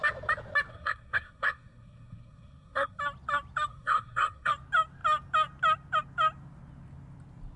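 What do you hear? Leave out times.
Turkey yelping: two long, loud runs of rapid yelps.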